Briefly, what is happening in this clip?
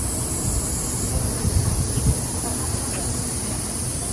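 A steady, high-pitched chorus of insects chirring in the surrounding forest, with a low rumble underneath.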